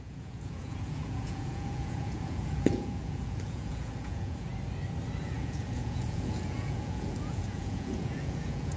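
A single sharp crack of a golf club striking a ball about two and a half seconds in, over a steady low rumble.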